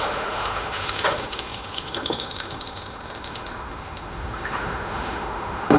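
Red-hot San Mai knife blade quenched in a drum of fast quench oil: the oil bubbles and crackles as the blade is worked back and forth to break up the vapour jacket. A single sharp knock near the end is the loudest sound.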